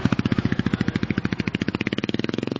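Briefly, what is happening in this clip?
Motorcycle engine pulling away, its exhaust a rapid, even pulsing beat that fades as the bike moves off.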